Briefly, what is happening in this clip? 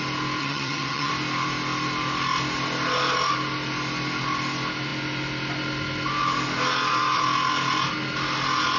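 Benchtop mini wood lathe running with a steady motor hum while a hand-held turning tool cuts a spinning glow-in-the-dark resin pen blank.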